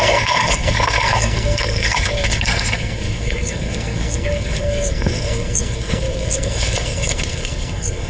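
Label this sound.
fishing net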